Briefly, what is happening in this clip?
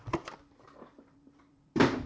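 Cardboard trading-card box being slid out of its sleeve and handled.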